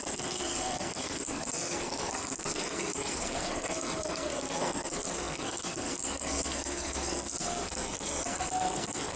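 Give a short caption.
Eggplant slices shallow-frying in hot oil in a black wok: a steady sizzle with frequent small crackling pops.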